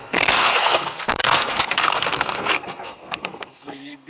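A car colliding at about 55 km/h with the back of a braking car just ahead, picked up by the dashcam inside. A sudden loud impact comes about a third of a second in, followed by a dense clatter of crunching and sharp knocks for about two and a half seconds that fades near the end.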